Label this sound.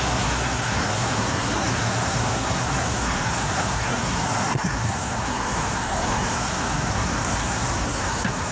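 traffic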